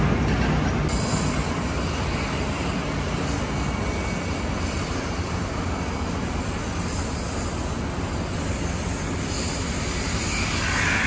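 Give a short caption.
Steady outdoor rumble of trains and road traffic beside a busy railway station.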